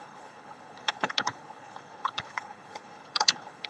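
Typing on a computer keyboard: quick keystrokes in several short runs, with pauses of about half a second to a second between them.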